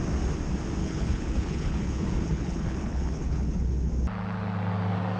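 Ultralight trike's engine and pusher propeller running at flight power, with heavy wind rush on the wing-mounted microphone. About four seconds in, the wind rush drops away and the engine's steady, pitched drone comes through clearly.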